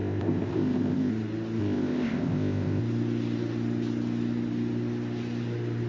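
Lawn mower engine running steadily. Two sharp clicks sound about half a second apart under half a second in; the first is the loudest sound.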